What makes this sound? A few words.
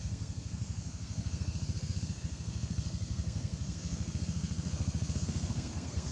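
engine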